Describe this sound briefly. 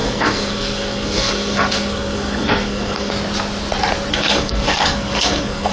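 A basset hound working a treat out of a rubber Kong toy.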